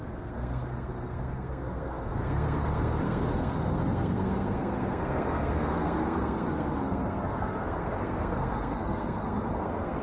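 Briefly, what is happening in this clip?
Road traffic at an intersection: cars driving through, their engines and tyres making a steady noise.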